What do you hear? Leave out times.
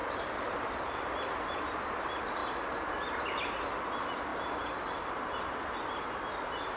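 Outdoor woodland ambience: a steady high-pitched insect drone over a noisy background hiss, with short bird chirps now and then.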